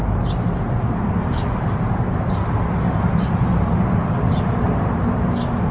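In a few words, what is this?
bird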